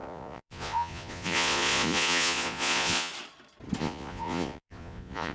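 Metal wire shopping cart rattling and clattering as it is taken and pushed, with a few sharp clicks afterwards.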